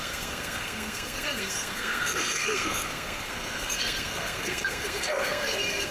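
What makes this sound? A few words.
voices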